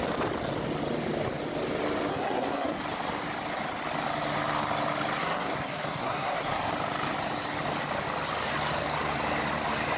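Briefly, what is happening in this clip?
Eurocopter EC145 rescue helicopter taking off: its twin turbine engines and main rotor run steadily, with a thin, high turbine whine over the rotor noise, as it lifts off and rises into the air.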